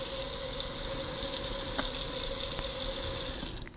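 Kitchen faucet running a thin stream into the sink: a faint, steady hiss that cuts off abruptly just before the end as the tap is shut.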